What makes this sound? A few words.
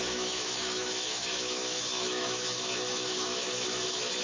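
cordless ratchet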